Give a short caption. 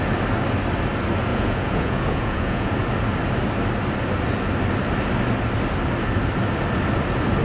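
Cabin noise of a Chiyoda Line commuter electric train running between stations: a steady rumble of wheels on rail with a faint high tone and a few light clicks.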